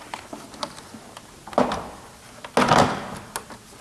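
Plastic clicking and snapping as the B8.5 Audi S4's front grille is worked loose from its retaining tabs in the bumper cover: a run of small clicks, with two louder snaps about one and a half and two and a half seconds in.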